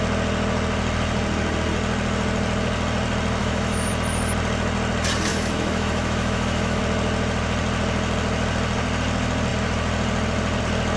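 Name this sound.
tractor engine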